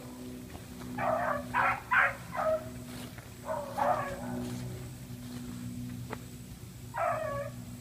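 Hunting dogs baying faintly while trailing a swamp rabbit: a quick run of about four short calls, another call about three and a half seconds in, and one more near the end.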